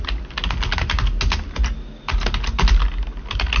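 Typing on a computer keyboard: quick, irregular key clicks, with a short pause about two seconds in.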